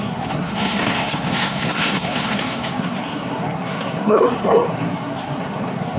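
Peruvian Inca Orchid dogs hunting a rat: a burst of scrabbling, rustling noise for about two seconds, then a short dog whine about four seconds in.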